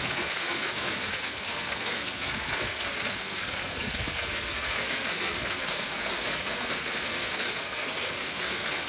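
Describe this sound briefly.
Heavy rain mixed with hail falling and pelting surfaces: a loud, steady, dense hiss studded with many small ticks.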